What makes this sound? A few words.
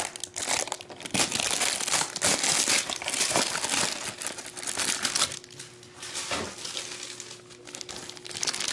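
plastic wrapper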